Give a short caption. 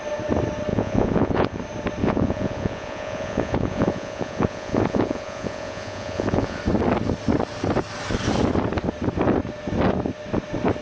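Ride aboard an electric tourist train: a steady high whine under frequent clatters and knocks from the moving carriages.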